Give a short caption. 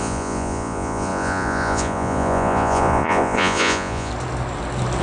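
Meat skewers sizzling over charcoal on a small tabletop grill's wire mesh, a steady sizzle that slowly grows louder.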